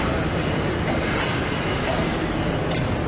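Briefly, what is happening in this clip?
Assembly-line machinery humming steadily, with occasional clicks and knocks as the electric motor housing and its parts are handled.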